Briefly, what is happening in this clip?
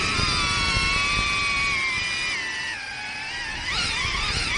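Whine of a BetaFPV Beta95X V3 ducted FPV drone's small brushless motors in flight, several pitches drifting together with the throttle.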